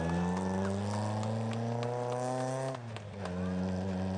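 A Mk1 Ford Escort rally car's engine pulling hard, its note rising steadily for about three seconds. About three seconds in the note dips and drops in pitch, then it holds a steady lower note. A few sharp cracks come through the engine sound.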